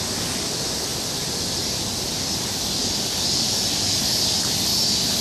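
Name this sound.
cicadas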